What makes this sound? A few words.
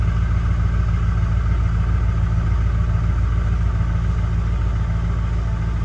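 diesel engine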